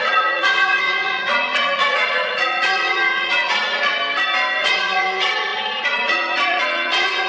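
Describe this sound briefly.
Church tower bells rung full-circle in changes (English change ringing): a steady, unbroken stream of bell strokes, each ringing on into the next.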